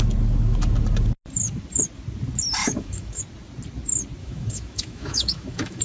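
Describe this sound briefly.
A marmoset giving a long run of short, very high-pitched chirps, irregularly spaced, with a few soft knocks and rustles among them.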